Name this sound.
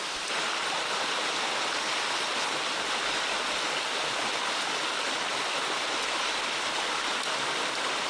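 ambient noise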